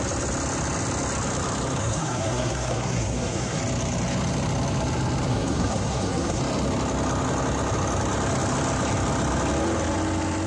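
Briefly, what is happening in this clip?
A motorboat's engine running steadily while the boat is under way, with a constant rush of water and wind over it.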